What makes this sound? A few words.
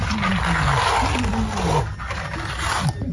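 plastering float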